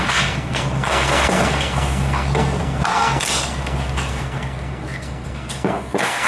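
Small metal parts of a BMW B58 variable-displacement vane oil pump being worked loose and set down on a metal workbench: scattered light clicks, scrapes and clinks, with a sharper click about three seconds in, over a steady low hum.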